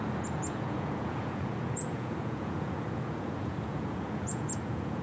Energy Park - Energy Park 2022-03-16 1536CDT
Recording next to railroad tracks in the Energy Park area of St Paul. Unfortunately no trains passed when making this recording.
Recorded using Zoom H5